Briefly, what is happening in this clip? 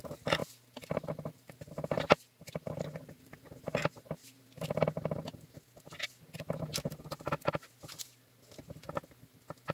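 A steady low hum with a few light taps.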